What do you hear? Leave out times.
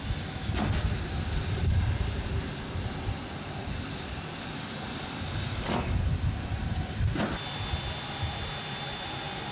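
Steady steam hiss from a standing 1925 ALCO 2-6-2 steam locomotive, with about five short, sharp metallic clicks scattered through it.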